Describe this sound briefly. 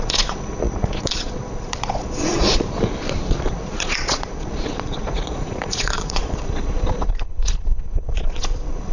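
Close-up eating sounds of a soft cream dessert being spooned and chewed: many short, sharp wet mouth clicks and smacks.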